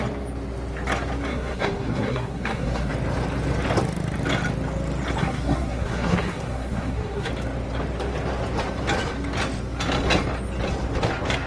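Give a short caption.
Kobelco SK200 hydraulic excavator working: its diesel engine runs steadily under load while the bucket digs and scrapes through soil.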